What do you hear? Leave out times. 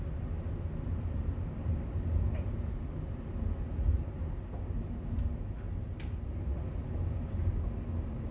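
Airport people-mover train running on an elevated guideway, heard from inside the car.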